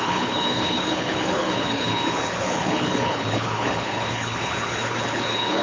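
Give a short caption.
Dyson V8 cordless stick vacuum running on standard suction, a steady high motor whine over the rush of air as its floor head is pushed over carpet.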